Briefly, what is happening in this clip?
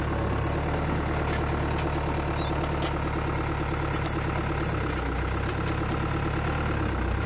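Diesel engine of an Iveco light truck converted into a forklift, running steadily at low revs.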